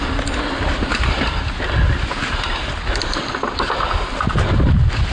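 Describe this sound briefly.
Mountain bike rolling along a dirt trail: wind buffeting the camera microphone in low gusts over the rumble of the tyres.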